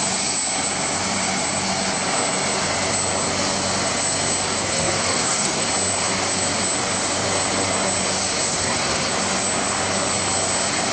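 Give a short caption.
AgustaWestland AW139 twin-turbine medevac helicopter running steadily on the ground before lift-off. The turbine whine stays at one constant high pitch over the engine and rotor noise.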